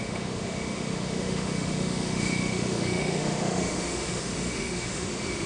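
Steady low background hum with a thin, faint high tone held above it that fades out near the end.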